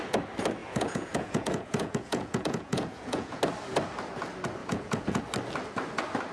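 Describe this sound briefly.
Hammers knocking nails into small wooden kits.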